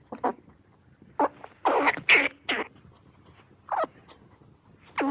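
Squirrel giving short, harsh barking calls, about a dozen in irregular groups of two or three.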